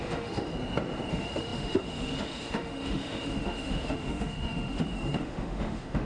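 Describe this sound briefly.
R160A subway train pulling out and moving away, its wheels squealing in a steady high tone and clicking over the rail joints.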